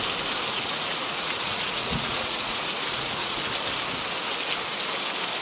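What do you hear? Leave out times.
Recorded rain ambience: a steady, even hiss of rainfall.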